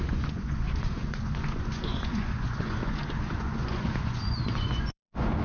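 Footsteps on a wet paved walkway over a steady wind rumble on the microphone, with a few short bird chirps, most clearly near the end. The sound cuts out suddenly just before the end.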